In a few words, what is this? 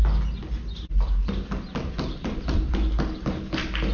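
footsteps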